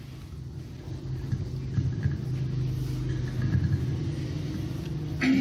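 A steady low rumble, with a brief voice near the end.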